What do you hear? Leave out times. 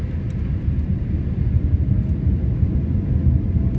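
Boeing 787-8 Dreamliner on its takeoff roll, heard inside the economy cabin by a window over the wing.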